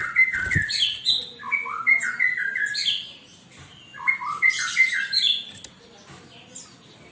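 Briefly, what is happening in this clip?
Caged ruby-throated bulbul (kutilang emas) singing in full voice.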